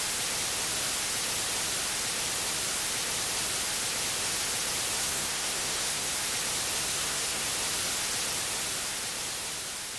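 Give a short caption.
TV static hiss.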